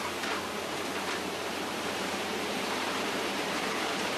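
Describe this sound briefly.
Load of fill dirt sliding out of a tipping dump-truck bed.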